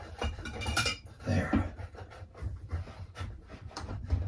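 Small plastic scraper scraping and clicking against a pot as leftover spaghetti sauce is cleared out, in short irregular strokes with a louder scrape about a second in.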